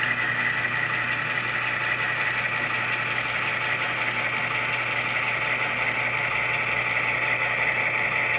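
HO scale model train rolling slowly: the locomotive's electric motor and gearing give a steady whine, with a few faint clicks as the wheels cross the jointed rail.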